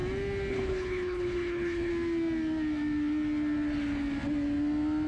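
Suzuki GSX-R 600 K8's inline-four engine, with an Akrapovic full exhaust, running hard at high revs on track, with wind rushing over the onboard microphone. The engine note picks up at the start, then holds high and sags slowly. A brief cut near the end comes before it rises again.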